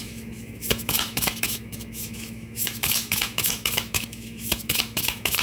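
A deck of cards being shuffled by hand: a short burst of quick card flicks about half a second in, then a longer run of rapid flicks from about three seconds on.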